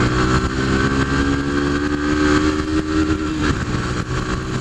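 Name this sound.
motorcycle engine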